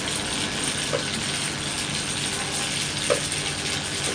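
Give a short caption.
High-voltage arcing from a microwave-oven transformer at about 2,000 volts, burning across a plasma TV panel: a steady sizzling hiss over a low hum.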